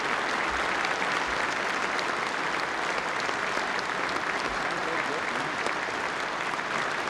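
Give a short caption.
A large audience of delegates applauding steadily in a big hall, a dense, even sound of many hands clapping.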